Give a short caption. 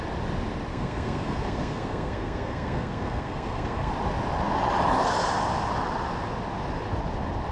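Wind buffeting the microphone of a camera on a moving bicycle: a steady rumbling roar.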